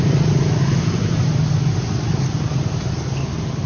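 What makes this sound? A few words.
vehicle engine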